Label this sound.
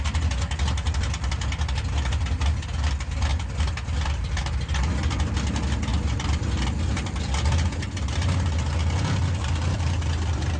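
race car engine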